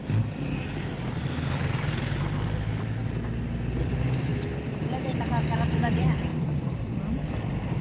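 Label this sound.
vehicle interior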